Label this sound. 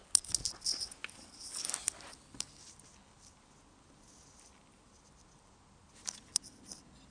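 footsteps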